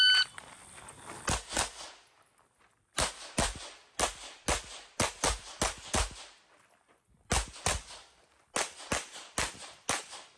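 A shot timer's start beep, a short high tone, then a competitor's pistol firing rapid shots, mostly in quick pairs, in four strings separated by pauses of about a second while moving between target arrays.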